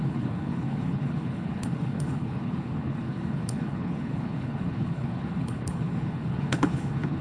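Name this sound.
computer keyboard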